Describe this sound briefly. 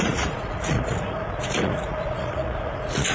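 A crowbar striking and jabbing a security screen over a window: about a dozen irregular sharp knocks and bangs as the bar hits the mesh and frame in an attempt to break through.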